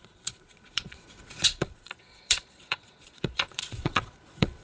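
Plastic hose cuff and nozzle attachment of an AiiYME dog dryer being handled and clipped together: a string of short, irregular hard plastic clicks and knocks.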